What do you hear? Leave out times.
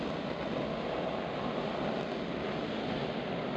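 The four TF33 turbofan engines of a Boeing E-3A Sentry spooling up to takeoff power.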